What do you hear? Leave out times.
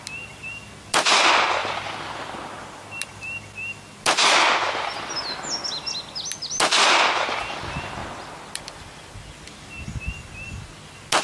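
Browning BDA .380 ACP semi-automatic pistol being fired outdoors.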